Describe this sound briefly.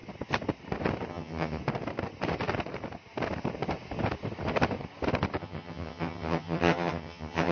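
Wind buffeting the phone's microphone at the open window of a moving train, a rough, irregular crackling rush with constant gusty pops and no steady rhythm.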